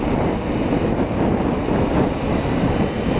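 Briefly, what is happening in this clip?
Yamaha motorcycle engine running at road speed, with heavy wind rush and road rumble over the camera microphone.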